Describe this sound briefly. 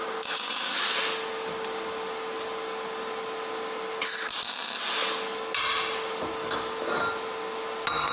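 MIG welder striking short tack welds on a steel tube joint.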